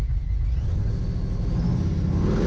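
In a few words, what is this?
car engine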